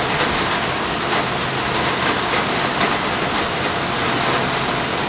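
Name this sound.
rain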